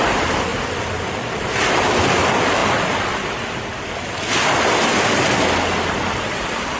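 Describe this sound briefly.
Sea waves washing onto a shore.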